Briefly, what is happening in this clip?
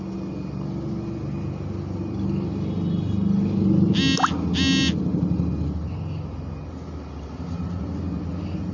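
A vehicle passing by.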